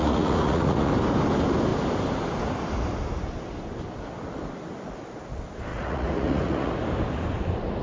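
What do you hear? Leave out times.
Small surf breaking and washing up a sand beach, the rush of water swelling and fading with each wave.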